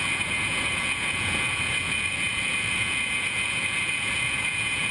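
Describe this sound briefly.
Zip line trolley running fast along the steel cable, a steady whirring with a high hum, mixed with wind rushing over the microphone.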